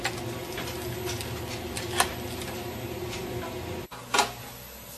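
A few sharp clicks over a steady low hum: a USB flash drive being plugged into a laptop and its keys being tapped. The hum cuts out about four seconds in, and one more click follows.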